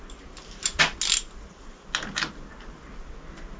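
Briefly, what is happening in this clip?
Light, scattered metallic clicks and clinks of small tools and parts being handled while a motorcycle clutch lever and its cable are fitted and adjusted on the handlebar.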